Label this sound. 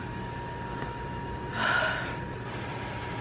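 sigh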